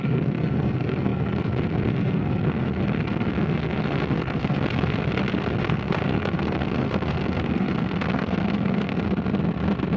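Ariane 5 rocket lifting off: a steady, continuous roar from its Vulcain main engine and its two solid rocket boosters firing together.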